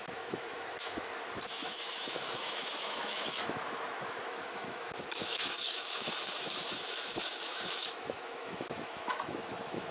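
Stick (arc) welder's electrode arc crackling and hissing in two runs, about two and about three seconds long, welding a steel socket. A short metallic clink rings out at the very start.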